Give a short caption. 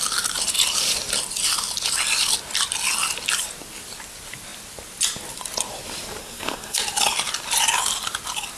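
Close-miked chewing of packed real snow.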